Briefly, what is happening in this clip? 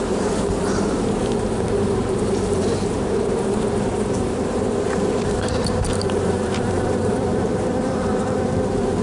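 Honeybees humming steadily over an open hive full of frames.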